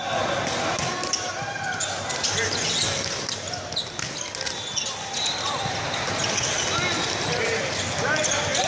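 Indoor volleyball rally in a large echoing hall: sharp ball contacts and sneaker squeaks on the court over a steady din of players' and spectators' voices. The sound drops out for about half a second near the start where the recording cuts.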